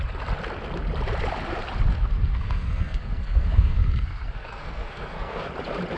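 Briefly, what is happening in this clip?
Wind buffeting the camera microphone as a steady, uneven rumble.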